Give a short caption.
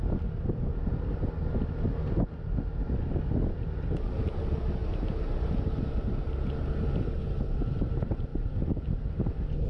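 Motor scooter engine running while riding, its pitch rising and falling as the scooter speeds up and slows, with wind buffeting the handlebar-mounted camera's microphone.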